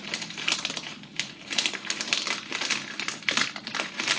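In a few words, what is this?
chip bag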